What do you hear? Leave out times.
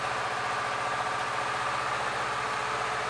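2021 Kawasaki Z650's 649 cc parallel-twin engine idling steadily.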